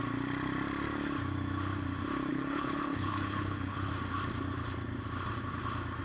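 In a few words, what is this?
pit bike engine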